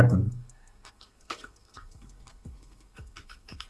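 Computer keyboard keystrokes: faint, irregular key clicks, a few a second, as code is typed. A single spoken word comes right at the start.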